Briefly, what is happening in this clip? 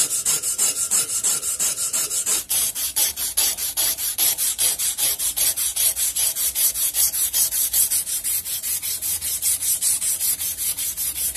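Strip of abrasive cloth rubbed back and forth by hand over a steel axe head held in a vise, a rapid run of rasping sanding strokes.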